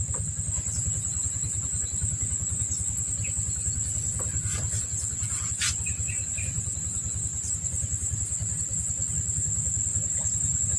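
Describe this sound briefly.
Insects trilling in one steady high note over a low, even rumble, with a few faint ticks.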